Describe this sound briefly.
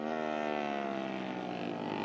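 Small road-race motorcycle engine revving hard and easing off again and again as the bike laps the circuit, its pitch climbing and falling over and over.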